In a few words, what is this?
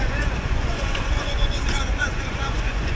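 boat engine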